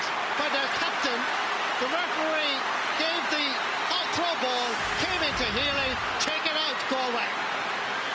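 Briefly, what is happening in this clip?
Large stadium crowd cheering and clapping after a goal, with many voices shouting over a steady wash of applause.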